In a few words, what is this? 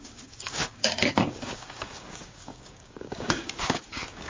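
fish flapping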